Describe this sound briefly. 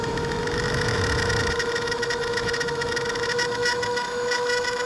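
ImmersionRC Vortex FPV racing quadcopter's brushless motors and propellers whining in cruise, heard through the Mobius camera mounted on the quad along with wind and vibration hiss.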